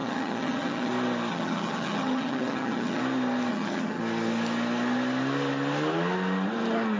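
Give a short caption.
1993 Sea-Doo XP personal watercraft's two-stroke engine running under way.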